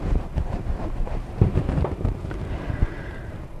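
Soft dull thumps and rustling of hands folding and pressing puff pastry against a stainless steel worktop.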